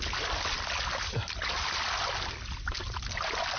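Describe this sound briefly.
Hands splashing and sloshing through shallow muddy water while groping in the mud for fish, in irregular bursts with short pauses.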